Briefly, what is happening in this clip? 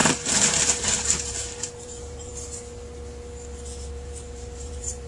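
Metal carburetor parts being handled and set down on a workbench: a series of light clinks and knocks.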